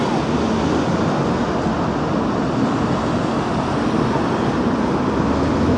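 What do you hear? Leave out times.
A train slowing, its motor tone falling, gives way to steady road traffic noise with a bus engine passing.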